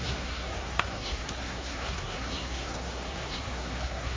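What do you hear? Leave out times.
Birds chirping over a steady low rumble of outdoor ambience, with scattered short high chirps and clicks.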